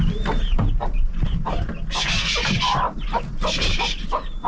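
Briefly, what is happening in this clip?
Chickens clucking and calling.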